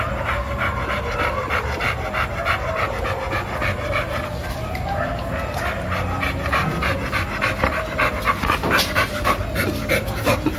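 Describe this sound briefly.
American Bully dog panting quickly and rhythmically.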